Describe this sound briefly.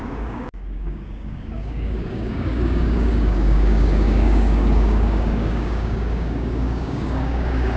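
Road traffic at a city intersection: cars running past steadily.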